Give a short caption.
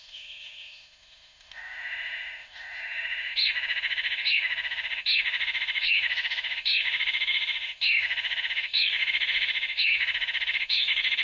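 Male lance-tailed manakins calling during their leapfrog courtship dance.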